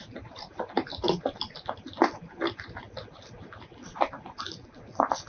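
Close-miked eating sounds of rice and egg curry eaten by hand: wet chewing, mouth smacks and sticky rice squished between fingers, a run of short clicks and smacks, the loudest about midway and near the end.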